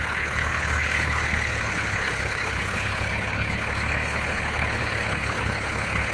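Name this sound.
tractor engine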